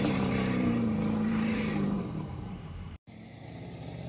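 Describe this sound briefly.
Full-size pickup truck engines revved hard again and again while their tyres spin in mud, the pitch rising and falling with each rev; the first is a diesel Ford Super Duty. The sound cuts off abruptly several times as one clip gives way to the next.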